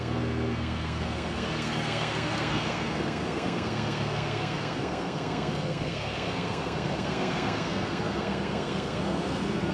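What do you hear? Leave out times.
Jet engines of an Airbus A321 spooling up to takeoff thrust for the takeoff roll.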